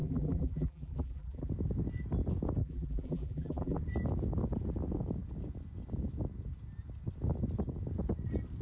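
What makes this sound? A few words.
wind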